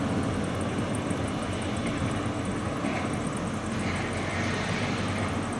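Steady low rumble of diesel work machinery idling in a rail yard, with a high, fast ticking over it.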